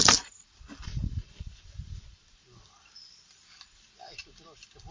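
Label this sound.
knocks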